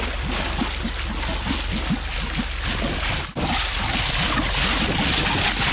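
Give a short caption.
Steady wind and water noise aboard a sailboat under way, over a constant low drone.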